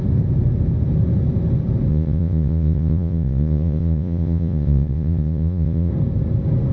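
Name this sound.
airliner cabin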